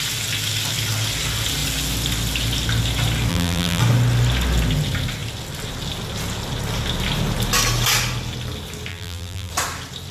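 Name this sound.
frying oil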